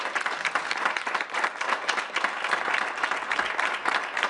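Audience applauding, a crowd of hands clapping.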